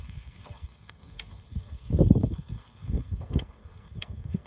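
Marinated meat sizzling on a wire-mesh grill over charcoal, with steel tongs clicking sharply against the mesh several times as the pieces are turned. A louder low rumble comes about two seconds in.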